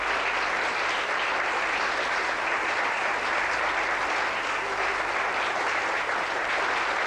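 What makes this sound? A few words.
audience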